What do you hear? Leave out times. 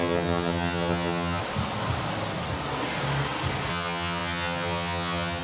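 Dyson Animal canister vacuum cleaner running steadily, a constant rushing hiss of its motor and airflow.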